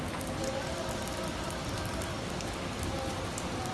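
Steady rain falling on wet asphalt, an even hiss with a few sharp, close drop hits scattered through it.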